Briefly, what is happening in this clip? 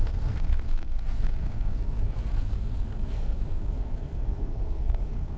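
Car driving through city traffic: a steady low rumble of engine and road noise.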